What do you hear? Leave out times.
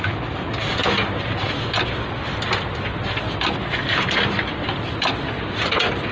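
Irregular metal clanks and knocks from work under a truck, with a bottle jack set under the leaf springs to change a flat tyre on the loaded truck, over a steady low hum.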